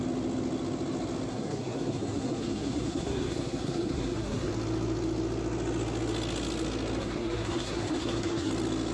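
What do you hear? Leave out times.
Diesel engine of a Jonyang wheeled excavator running steadily while it digs and loads garbage.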